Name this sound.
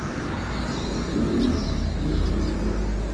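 vehicle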